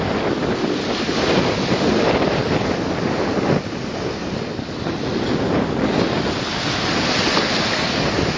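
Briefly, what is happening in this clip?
Small waves breaking and washing up on a sandy lake beach, a steady surf, with wind buffeting the microphone.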